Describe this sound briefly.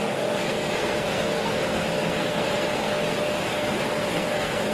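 Two-colour flexographic printing machine running steadily, its drive motors and rollers giving a continuous mechanical hum with a constant whine and a deeper drone that comes and goes.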